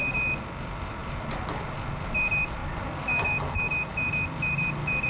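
Handheld satellite finder meter beeping: a steady high tone breaks off about half a second in, then comes back as short beeps about twice a second. This is the meter's audible signal indicator as the DSTV dish is aimed to lock onto the satellite signal. There is a sharp knock about three and a half seconds in.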